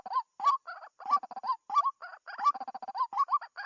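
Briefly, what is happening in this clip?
White-breasted waterhen calling.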